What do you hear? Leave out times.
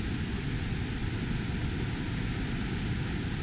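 Steady, loud rushing din of a large indoor waterpark hall, with water and air handling blending into one even roar and no distinct events.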